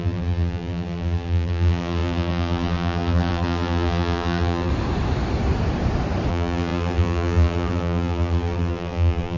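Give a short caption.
Rushing water of the Maligne River churning through the narrow canyon gorge.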